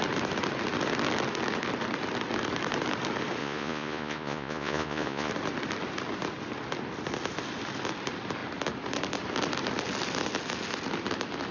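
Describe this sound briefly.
Fireworks display: a steady spread of distant bursts.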